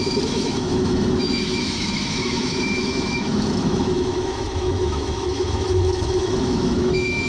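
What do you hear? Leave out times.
Band saw running, its blade cutting through a block of colored pencils set in epoxy resin. A high whine comes and goes several times as the blade bites into the work.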